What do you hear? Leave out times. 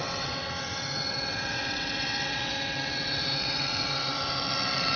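Nitro-engined radio-controlled model helicopter, a Thunder Tiger 50-size, flying.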